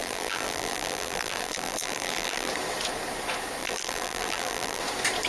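A few faint, sharp clicks and ticks, scattered and irregular, over a quiet background. The loudest comes about one and a half seconds in.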